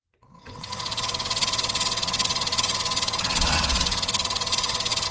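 Film projector running: a fast, even mechanical rattle with a steady hum, starting about half a second in.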